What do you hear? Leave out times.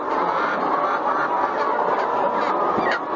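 A large flock of caged laying hens calling together in a steady, dense din.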